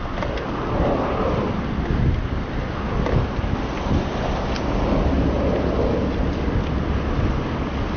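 Wind buffeting the microphone of a moving bicycle, a steady rushing rumble.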